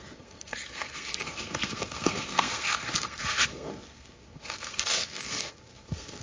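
Handling noise from a small jewellery box and its charms: rustling and scraping with a few light clicks, in two spells, the second shorter.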